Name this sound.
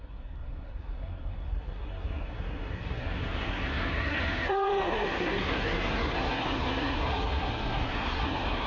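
freight train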